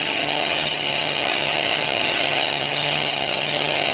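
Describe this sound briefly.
Rod chamfering machine for engine-valve stems running steadily.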